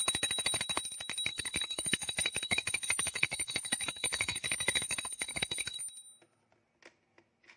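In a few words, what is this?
bell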